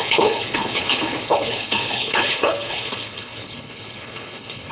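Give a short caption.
Beetroot, onion and spices sizzling in oil in a metal pan while being sautéed, with a spatula scraping and knocking against the pan.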